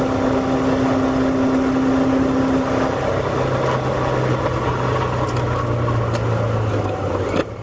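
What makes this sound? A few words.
car engine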